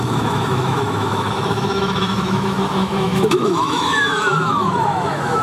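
A motor running steadily. About two-thirds of the way in there is a single sharp knock, followed by a few high squealing glides that rise and fall.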